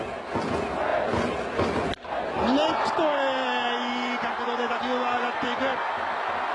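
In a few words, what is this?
bat crack, crowd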